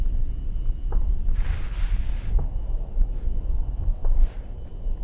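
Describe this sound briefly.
Wind buffeting the microphone: a loud, uneven low rumble throughout.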